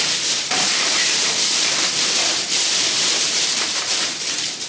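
Loud, rhythmic scraping strokes, about three a second, that start abruptly, with a short break about half a second in.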